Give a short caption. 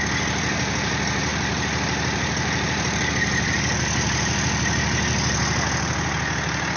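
Detroit Series 60 12.7-litre inline-six turbo diesel running steadily at idle on a test run.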